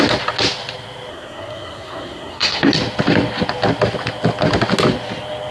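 Training swords clacking against each other and against riot shields in a sparring exchange. There are two quick strikes about a quarter second apart near the start, then a fast, irregular flurry of clacks for about two and a half seconds.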